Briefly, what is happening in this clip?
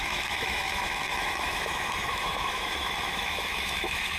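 Underwater ambience dominated by the steady drone of a distant boat engine carrying through the water.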